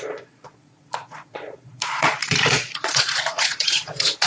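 Foil wrapper of an Upper Deck Stature hockey card pack being torn open and crinkled by hand. A few faint rustles and taps come first, then dense crinkling from about two seconds in.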